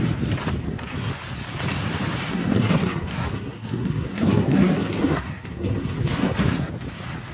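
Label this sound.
skiing wind noise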